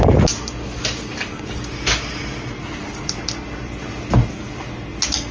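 Wind buffeting the microphone for about half a second, cut off suddenly. Then a quiet kitchen with a faint low hum and a few scattered light clicks and taps, the loudest about four and a half seconds in.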